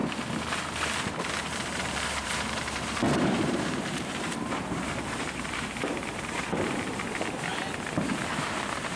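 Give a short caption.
Fireworks going off.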